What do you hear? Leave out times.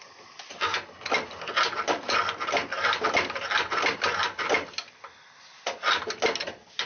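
Metal tools and gas pipe fittings clinking, knocking and scraping as they are handled and worked around a boiler's gas valve, in irregular bursts.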